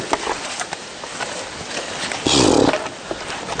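Brush rustling and twigs cracking as a person forces his way through dense undergrowth, with a loud strained groan of effort about two and a half seconds in and a short grunt just before the end.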